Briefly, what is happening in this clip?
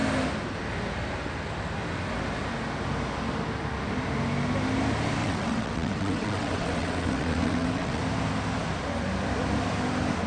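Diesel engine of a wheeled forestry skidder working through deep mud, its revs rising and falling repeatedly as it manoeuvres.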